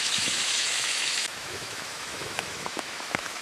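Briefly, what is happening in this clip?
Meat patties sizzling in hot oil in a frying pan.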